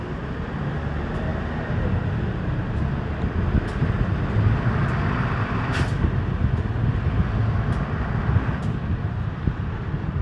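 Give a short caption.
Road traffic at a city intersection: trucks and vans passing with steady engine and tyre noise.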